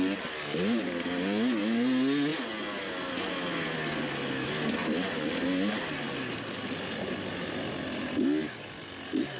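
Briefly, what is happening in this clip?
GasGas EC300 two-stroke dirt bike engine being ridden hard, revving up and down again and again as the throttle is worked through the whoops.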